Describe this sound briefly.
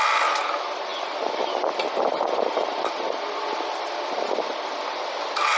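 Benchtop drill press running, its quarter-inch bit boring a hole in a small block of wood: two stretches of steady motor and cutting noise.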